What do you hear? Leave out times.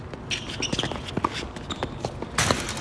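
Tennis rally: sharp pops of rackets striking the ball and of the ball bouncing on a hard court.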